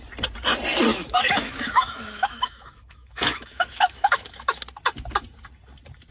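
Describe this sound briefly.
Two women laughing and shrieking in irregular bursts.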